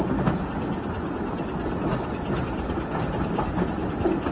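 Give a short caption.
Passenger coach of a diesel-hauled train running along jointed track, heard from the open window of the coach. A steady low rumble of wheels on rails is broken by irregular clicks and knocks.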